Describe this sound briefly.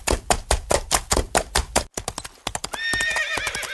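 A horse whinnies.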